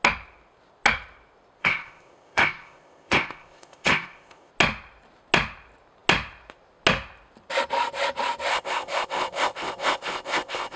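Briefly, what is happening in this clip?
About ten sharp wooden knocks, evenly spaced.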